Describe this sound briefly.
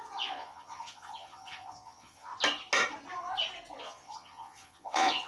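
A metal serving spoon clanking against an aluminium cooking pot as stew is dished out: two sharp knocks.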